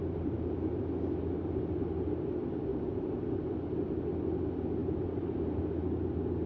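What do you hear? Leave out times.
Cabin noise of a Bombardier Dash 8 Q400 turboprop in flight: a steady low drone from its Pratt & Whitney PW150A engines and propellers.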